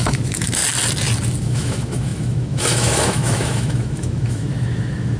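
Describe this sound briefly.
Cardboard and wrapper packaging of a hockey trading card box being torn and crumpled open by hand.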